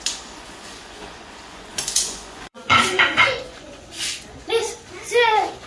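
A few light clinks and taps of a glass serving dish as green chillies are laid on the pulao, then, after a sudden break, louder voices with rising and falling pitch.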